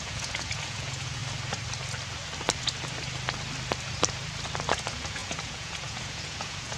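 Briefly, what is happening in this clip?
Steady rain falling, an even hiss with scattered sharp drop clicks.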